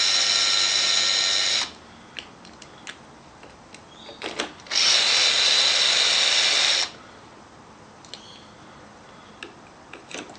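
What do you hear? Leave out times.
Metabo cordless drill-driver running screws into a steering wheel's hub flange.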